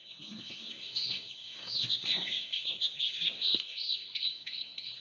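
Three-week-old chicks peeping rapidly: a dense run of short, high-pitched cheeps that grows louder about two seconds in.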